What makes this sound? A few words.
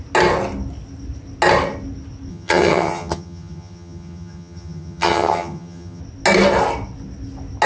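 spoon and pan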